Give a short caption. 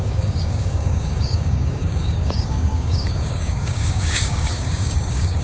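Open rice-paddy ambience: a steady low rumble.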